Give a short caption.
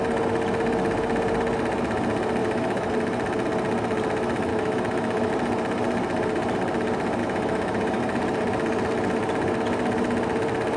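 Cine film projector running: a steady mechanical whir with a constant hum. It does not change when the picture cuts from one shot to the next.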